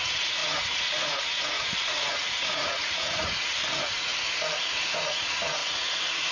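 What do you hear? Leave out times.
Electric angle grinder with a sanding disc running against a wooden knife handle, shaping it: a steady motor whine under the hiss of abrasive on wood, which surges unevenly as the disc is pressed on and eased off.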